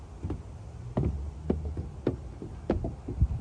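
Footsteps on wooden deck boards: a run of short, hollow knocks, roughly one every half second to second, from about half a second in.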